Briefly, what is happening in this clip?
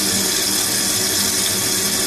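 Kitchen sink tap running steadily, a stream of water falling into the basin with an even hiss.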